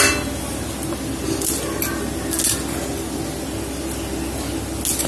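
Green chillies being cut into small pieces on a wooden chopping board: one sharp click under half a second in, then a few faint taps and clicks, over a low steady hum.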